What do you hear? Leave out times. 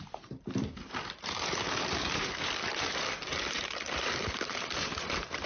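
Clear plastic bag full of cardboard jigsaw puzzle pieces crinkling as it is handled and opened, with the pieces emptied out onto the table.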